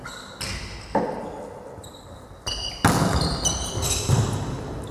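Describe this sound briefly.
A volleyball bounced on a sports-hall floor a few times.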